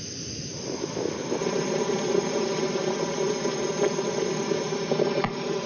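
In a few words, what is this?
camp stove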